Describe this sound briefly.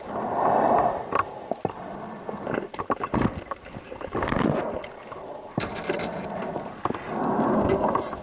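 Scuba diver's breathing heard underwater: slow, repeating swells of regulator hiss and exhaled bubbles gurgling, broken by several sharp clicks and knocks from the diver's gear.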